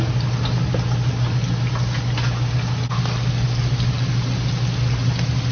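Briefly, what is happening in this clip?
A steady low machine hum of kitchen equipment, over the even sizzle of French fries bubbling in a commercial deep fryer's oil.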